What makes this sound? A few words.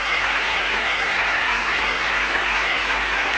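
applause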